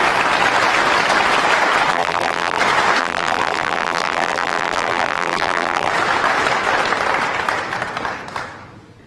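Audience applauding, a steady clapping that dies away about eight and a half seconds in.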